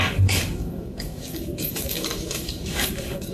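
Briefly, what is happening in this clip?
Phone handling noise.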